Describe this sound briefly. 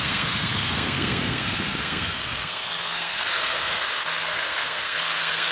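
A 710 W NewBeat angle grinder with a red polishing wheel runs, buffing a metal lock plate with a steady motor whine and hiss.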